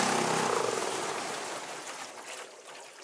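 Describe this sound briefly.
Small outboard motor on a canoe running steadily under way, its note shifting in pitch a few times.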